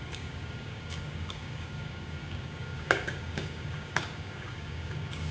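Metal spoon and fork clinking and scraping against a plate of fried noodles as someone eats, with two sharper clinks at about three and four seconds in. A steady low hum underneath.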